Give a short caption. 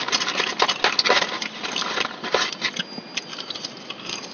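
Someone eating French fries from a paper fry carton.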